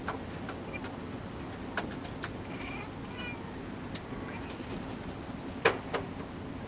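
Hooded crow's beak pecking and tapping at food in a terracotta clay dish: a series of sharp clicks, the loudest about six seconds in. Faint high chirping calls in the background about halfway through.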